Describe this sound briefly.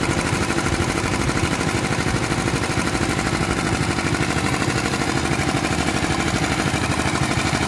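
Engine of a bored pile soil-drilling rig running steadily, with a rapid, even beat.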